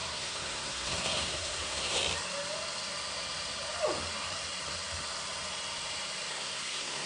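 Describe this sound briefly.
Electric hand mixer running, its beaters whisking sugar and eggs in a plastic bowl.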